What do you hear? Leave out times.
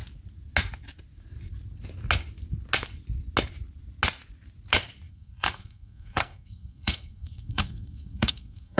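Small hand hammer striking a white rock again and again, chipping pieces off it.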